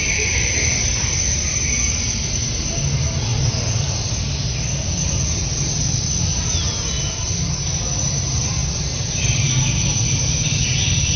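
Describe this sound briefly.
Outdoor ambience: a steady high-pitched insect drone over a low rumble.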